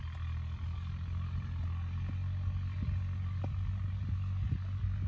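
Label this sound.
hatchet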